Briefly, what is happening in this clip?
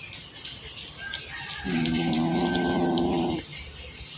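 Domestic cat growling over food it shares with another cat: four drawn-out growling moans.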